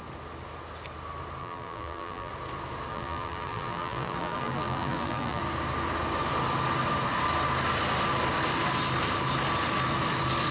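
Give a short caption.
Diesel freight locomotives, a GE ES44AC and a GMD SD60, approaching and passing.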